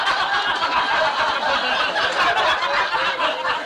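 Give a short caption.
Audience laughter.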